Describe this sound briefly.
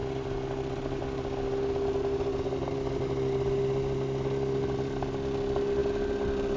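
Cuyuna 430 two-cylinder two-stroke engine of a powered parachute running steadily at a fast idle.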